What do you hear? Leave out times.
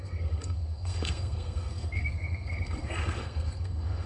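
Night insects.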